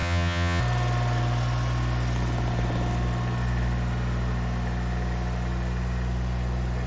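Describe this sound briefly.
Ventrac compact tractor's engine running steadily at a constant speed while towing a dead garden tractor.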